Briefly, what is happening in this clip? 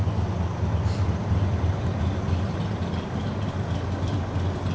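Warsaw tram in motion: a steady low rumble of the wheels and running gear on the rails.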